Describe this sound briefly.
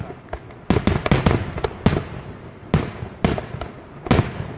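Aerial firework shells bursting, each a sharp bang with a fading tail.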